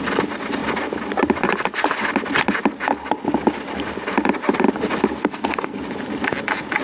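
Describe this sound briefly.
Riding noise of a bicycle on a rough forest track.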